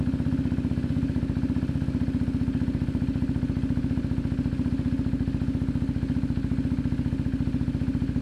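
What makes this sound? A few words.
motorcycle exhaust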